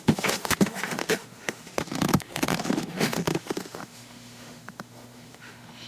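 Rustling and knocking of a handheld phone being moved about close to its microphone, loud for about four seconds, then dying down to a faint low hum.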